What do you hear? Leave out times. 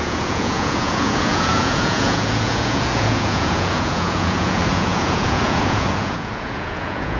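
Steady road traffic noise with the low hum of a large idling diesel engine that wavers in pitch.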